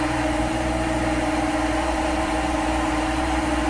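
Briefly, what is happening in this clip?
CNC lathe simulator's machining sound.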